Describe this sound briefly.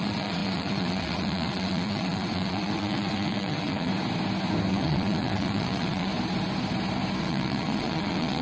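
Hitachi crawler excavator's diesel engine running steadily while the boom and arm work.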